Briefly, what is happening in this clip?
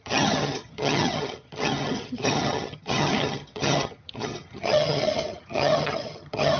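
Corded electric drill boring through the steel of a van's front cross-member panel, the trigger worked in short, repeated bursts, each with a falling whine as the motor slows.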